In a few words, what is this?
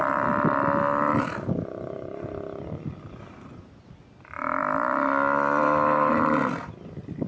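buffalo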